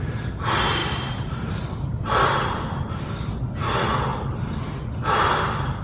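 A man breathing hard from exertion, a heavy breath about every second and a half.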